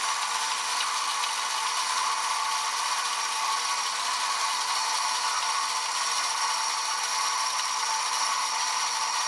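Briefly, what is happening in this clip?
Metal lathe running while a boring bar cuts the bore of a steam engine cylinder casting, with a steady high whine.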